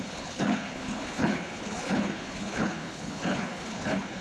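Exhaust beats of BR Standard Class 7 'Britannia' steam locomotive 70013 Oliver Cromwell, a two-cylinder Pacific, pulling away from the station: evenly spaced chuffs a little over once a second, slowly quickening as it gathers speed, over a steady hiss of steam.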